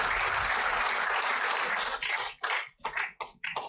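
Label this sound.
applause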